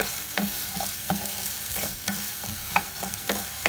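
Diced raw potatoes sizzling as they fry in ghee in a nonstick kadhai, stirred with a wooden spatula that knocks and scrapes against the pan a few times a second.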